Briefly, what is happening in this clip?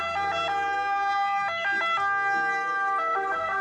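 Two-tone siren of an Italian ambulance, switching back and forth between a high and a low note.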